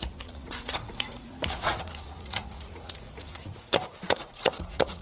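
A wooden paddle stirring and beating thick tuo zaafi dough made from corn flour and cassava flour in an aluminium pot. It gives irregular sharp knocks and scrapes against the pot, the loudest several in quick succession near the end.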